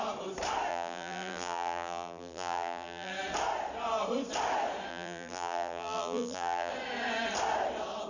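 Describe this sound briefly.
Crowd of men chanting a noha in unison while beating their chests in matam.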